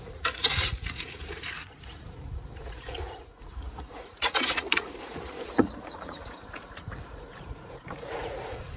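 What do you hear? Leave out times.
Canoe paddling: paddle strokes and water splashing and lapping at the hull, with a few sharp knocks. Wind rumbles on the microphone throughout.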